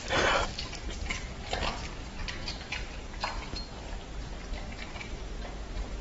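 Siberian husky crunching dry kibble from its bowls: faint, irregular crunches and clicks, a slightly louder one just under half a second in.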